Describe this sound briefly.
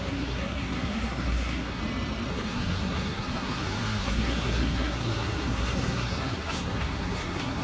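City bus engines: an articulated bus running at a stop.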